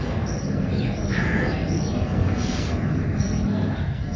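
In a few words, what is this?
crow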